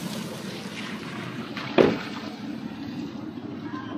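Steady low outdoor rumble with one loud, sudden thump about two seconds in.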